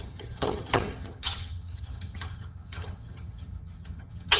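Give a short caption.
Screwdriver and hands working screws out of the back of a plastic Toyota Tacoma factory grille: scattered sharp clicks and knocks of plastic.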